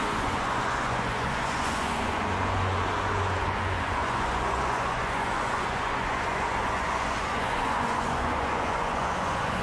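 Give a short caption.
Steady city street traffic noise, a continuous wash of road vehicles.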